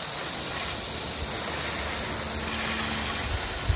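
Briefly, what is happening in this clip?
Water hissing steadily from a garden hose spray nozzle as it rinses a motorcycle, with spatter off the bodywork.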